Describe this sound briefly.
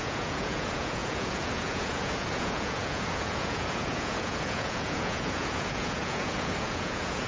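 Heavy ocean surf breaking over rocks: a loud, steady rush of churning white water with no distinct wave-by-wave surges.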